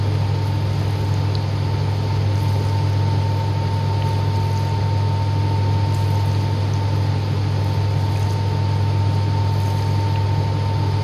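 Koryo countertop dishwasher running its wash cycle: a steady low hum from the wash pump, with the hiss of water spraying inside and a thin steady whine.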